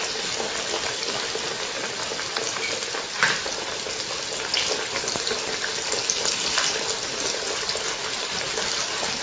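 Cornmeal-breaded eggplant slices frying in shallow oil in a pan: a steady sizzle with scattered small pops and crackles.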